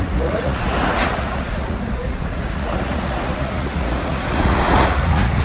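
Wind buffeting the microphone outdoors: a choppy low rumble under a steady rushing noise, gusting a little stronger about four and a half seconds in.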